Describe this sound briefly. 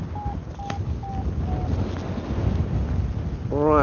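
Airflow buffeting the phone's microphone during paraglider flight, a steady low rumble.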